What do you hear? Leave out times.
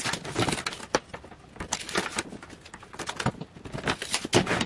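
Irregular light clicks, taps and scrapes from handling a tape measure, a long straightedge and a pencil on a particle-board sheet while measuring and marking a line.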